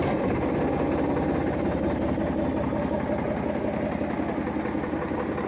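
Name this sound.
tractor engine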